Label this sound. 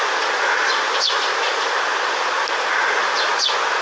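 sparrow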